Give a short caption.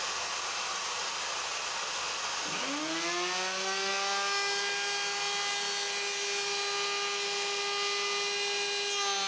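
Woodworking power tool motor running in a workshop.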